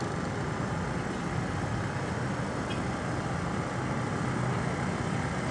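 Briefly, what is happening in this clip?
Steady rumble of running engines.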